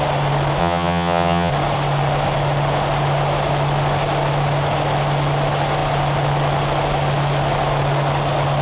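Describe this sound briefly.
Light propeller aircraft's engine and propeller heard from inside the cabin in cruise: a loud, steady drone with a strong low hum that holds even throughout.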